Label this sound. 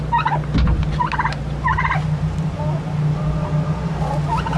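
turkey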